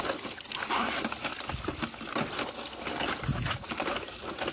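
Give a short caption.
A stream of running water pouring into a plastic bucket and splashing over muddy toy vehicles, with frequent irregular knocks and clatter as the toys are handled and bump against each other and the bucket.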